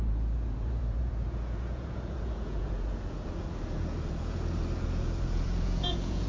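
City bus approaching and pulling in, its engine running over a steady low rumble of road traffic; a short high squeal about six seconds in.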